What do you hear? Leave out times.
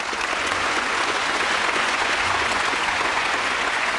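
Large audience clapping.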